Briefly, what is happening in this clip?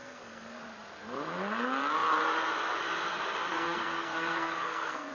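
Rally car's engine revving hard on a muddy clay surface.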